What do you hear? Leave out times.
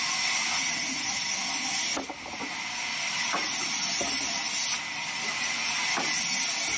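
Large vertical bandsaw resawing timber slabs.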